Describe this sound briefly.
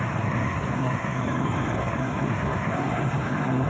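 Kubota 21 hp compact tractor's diesel engine running steadily, pulling a rotavator that churns the soil.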